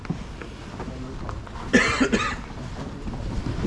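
A person coughs once, a short loud cough about one and a half seconds in, with faint footsteps and light knocks from people walking along the track.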